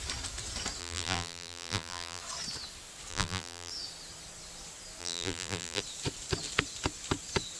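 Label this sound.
bird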